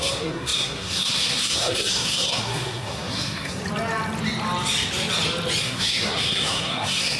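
Many pet birds squawking and chirping, a constant stream of short, overlapping high-pitched calls.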